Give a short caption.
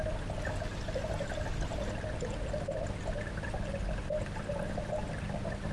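Steady running water in a garden pond, heard with the camera underwater.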